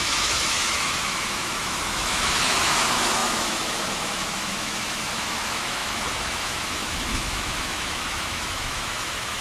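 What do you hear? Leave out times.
Heavy rain falling on trees, lawn and a wet road, a steady even hiss.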